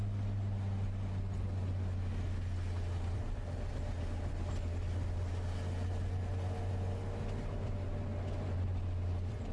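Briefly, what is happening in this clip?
Porsche 968's 3.0-litre four-cylinder engine running hard under racing load, heard from inside the cockpit over wind and road noise.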